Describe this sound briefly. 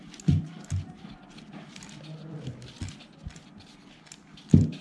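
Handling noise from a mixer-grinder motor being worked in the hands: faint rubbing and scraping of the metal frame and shaft, with a few dull knocks. The shaft is rust-jammed from water leaking out of the jar and is still stiff after oiling.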